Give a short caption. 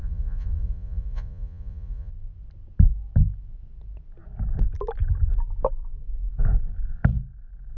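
Muffled underwater rumble of water moving around a GoPro in its waterproof housing on a pole, with frequent knocks and bumps from handling.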